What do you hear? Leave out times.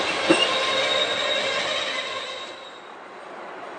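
JR 211 series electric multiple unit, a long Chuo Line set, running past on the track.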